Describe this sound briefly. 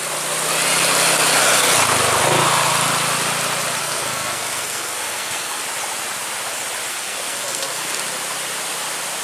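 Steady rush of a shallow rocky stream flowing.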